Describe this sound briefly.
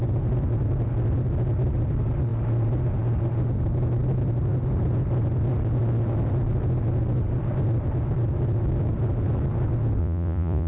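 Steady low rumble with an even hiss over it, unchanging in level throughout: the outdoor ambience picked up by a wildlife camera's microphone.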